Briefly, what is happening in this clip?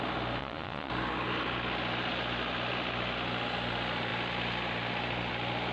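Belarus tractor engine running steadily under load, driving a belt-driven wheat thresher through its PTO shaft: a constant mechanical drone.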